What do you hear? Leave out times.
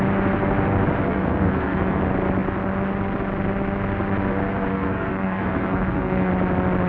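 Piston aircraft engines droning steadily, an even low tone over the hiss of an old film soundtrack.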